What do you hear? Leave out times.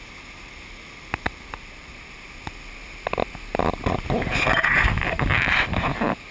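Steady rush of a waterfall and its rocky stream.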